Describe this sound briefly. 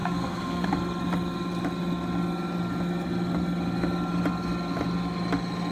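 Haussler stand mixer running steadily while mixing dough in a stainless steel bowl: a constant motor hum with a steady higher whine over it and scattered faint ticks.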